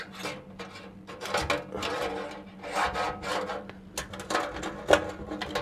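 Hard plastic PC front cover being handled against the metal case: irregular rubbing and scraping, with a few sharp clicks and knocks.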